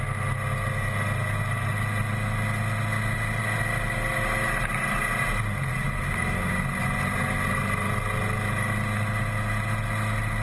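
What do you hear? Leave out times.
Vehicle engine running steadily at road speed, heard from a camera mounted on the vehicle itself.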